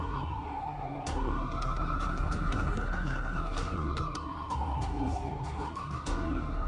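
Ambulance siren wailing, its pitch slowly rising and then falling in long sweeps of a few seconds each.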